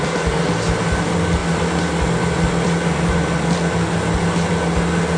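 Motorised treadmill running steadily: a motor hum with a higher whine over the rush of the moving belt, with soft low thumps at irregular intervals as the belt spins the wheels of a tethered LEGO Technic car.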